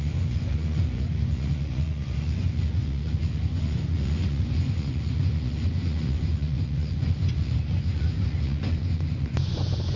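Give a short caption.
A ship's engines running with a steady, loud low drone, with wind on the microphone.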